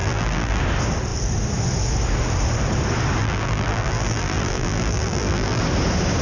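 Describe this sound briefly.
Loud, steady wind rushing over a GoPro camera's microphone in wingsuit freefall, a dense buffeting noise heaviest in the low end.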